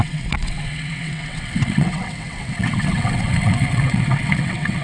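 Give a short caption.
Muffled underwater sound heard through a camera housing.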